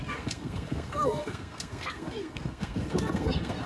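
Children bouncing on trampoline mats: repeated soft thuds of feet and bodies landing, with children's high voices calling out between them.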